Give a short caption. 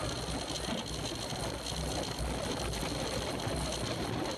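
Rushing wind and road rumble on a camera mounted on a racing bicycle at speed, steady throughout, with small clicks and knocks scattered through it.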